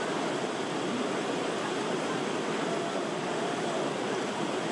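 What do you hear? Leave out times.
Steady rush of whitewater: a shallow river rapid pouring over bedrock ledges.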